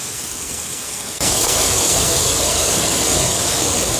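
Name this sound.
waterfall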